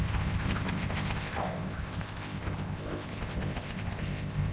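Wind buffeting and rolling noise on the microphone of a camera carried along on a moving bicycle: a steady, deep rush with a fine crackle over it.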